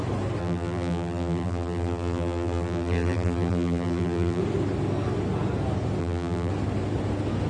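Steady low electrical hum and rushing noise of running ice cream and slush machines, with faint voices in the background.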